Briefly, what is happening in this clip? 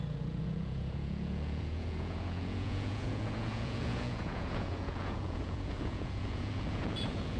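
TVS Apache RTR motorcycle's single-cylinder engine running on the move through hairpin bends, its pitch rising and falling with the throttle, with wind rushing over the microphone.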